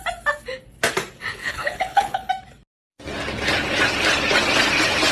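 High-pitched laughter with a few sharp clicks, then a short break and a steady rushing noise.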